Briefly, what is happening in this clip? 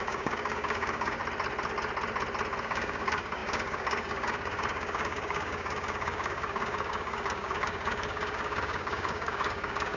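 Swaraj tractor's diesel engine running steadily with an even, fast chug.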